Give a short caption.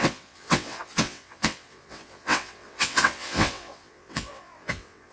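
Irregular sharp chopping knocks, about twenty strikes at uneven spacing.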